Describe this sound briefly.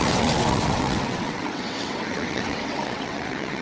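Steady rush of a river in flash flood, swollen and running high over its banks.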